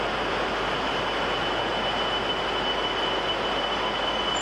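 Shinkansen bullet train at the platform: a steady, loud rush of noise with a thin high whine running through it.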